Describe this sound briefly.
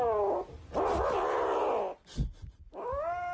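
Grey kitten yowling: three long, drawn-out wails that waver and sag in pitch, with raspy, hissy stretches between them. It is a possessive warning over the plush toy it is clutching while a hand reaches for it.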